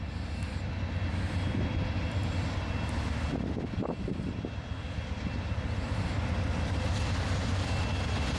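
Two Norfolk Southern diesel locomotives rumbling as they haul a freight train past at close range, a steady deep engine drone building louder, with a few knocks about three and a half seconds in.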